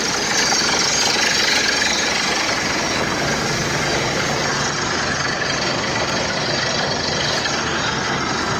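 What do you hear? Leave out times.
Borewell drilling rig worked by an air compressor, with compressed air blasting white spray out of the bore.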